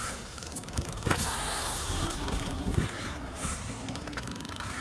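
Newell conventional fishing reel being cranked to retrieve a jig, its gears turning as the line winds in.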